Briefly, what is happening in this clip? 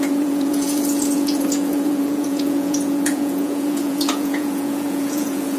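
Batter-coated water lily flower fritters frying in hot oil in a steel wok: scattered crackles and pops of spitting oil over a steady low hum.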